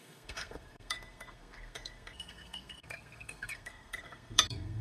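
A spoon clinking again and again against the sides of a cup while stirring tea, each tap leaving a short ring. Near the end comes a short, loud rushing noise.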